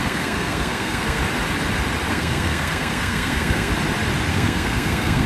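Ocean surf breaking on a sandy beach: a steady, even rush of waves with no distinct crashes.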